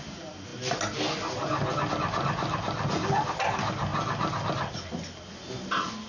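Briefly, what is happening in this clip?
Steel blade in a honing guide being rubbed back and forth on a sharpening stone in quick strokes.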